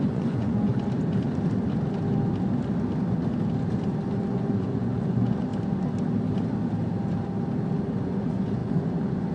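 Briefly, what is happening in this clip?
Cabin noise inside an Airbus A319 rolling out on the runway after landing: a steady low rumble from the engines and wheels with a faint hum, easing slightly as the aircraft slows.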